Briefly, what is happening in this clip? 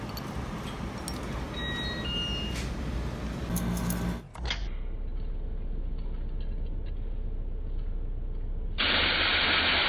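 Key-duplicating machine's deburring wheel brushing a freshly cut brass key.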